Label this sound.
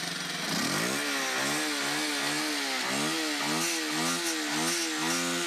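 motorcycle engine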